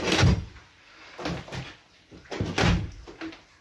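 Hollow knocks and one louder thump just before three seconds in, from old water pipes being wrenched out of the floor of a stripped-out steel narrowboat.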